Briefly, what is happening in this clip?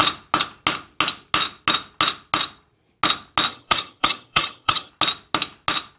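Hand hammer striking a red-hot steel bar on a steel block set on the anvil, rounding up the bar's knob end.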